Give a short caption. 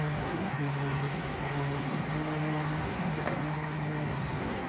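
Steady motor-driven machine hum with a broad rushing noise, dipping briefly a few times.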